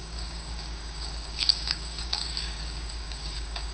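Foil trading-card pack wrapper crinkling and cards rustling as they are pulled out of the pack and handled, with a cluster of sharper rustles about two seconds in. Underneath runs a steady low electrical hum and a faint high whine.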